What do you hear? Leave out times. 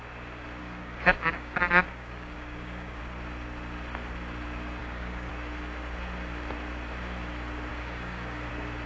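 Hiss and hum of the Apollo 11 air-to-ground radio channel, with a low tone pulsing on and off.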